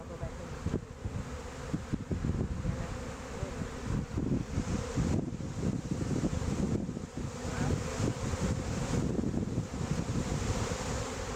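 A swarm of honey bees buzzing in flight around and above a swarm-capture box, a steady loud hum: many bees are leaving the box instead of going in. Gusts of wind rumble on the microphone underneath.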